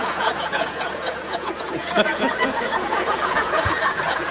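Audience laughing and chuckling, a steady mix of many voices.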